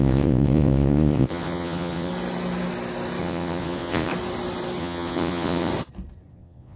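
Water rushing hard into a plastic bucket for about a second and a half, then a pressure washer running with a steady hiss of spray and a faint motor hum, cutting off abruptly about five and a half seconds in.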